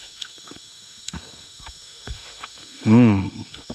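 A loud belch from one of the diners, about half a second long, about three seconds in. It sounds over small clicks of eating by hand and a steady high-pitched hum.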